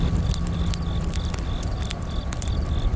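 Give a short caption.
Wood fire crackling with scattered sharp pops, over crickets chirping steadily and a low rumble.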